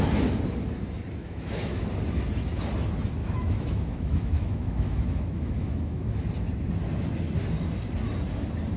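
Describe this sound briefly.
A train rolling past on the tracks: a steady low rumble with a few sharp clacks scattered through it.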